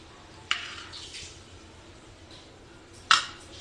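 A metal spoon clinking against a stainless steel pot of water, once lightly about a second in and once louder near the end, over a faint steady hiss.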